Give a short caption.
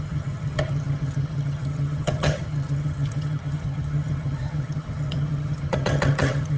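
Chicken tinola simmering in a covered pot: scattered bubbles pop and gurgle now and then over a steady low hum.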